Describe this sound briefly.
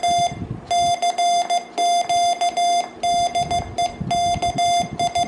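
Morse code sidetone from a YouKits HB-1B QRP transceiver: a steady beep keyed on and off in short dits and longer dahs as a small Teneke paddle key is worked, with uneven gaps typical of a beginner's sending.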